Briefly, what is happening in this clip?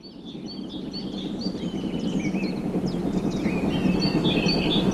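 Songbirds singing and chirping over a low, steady rumble.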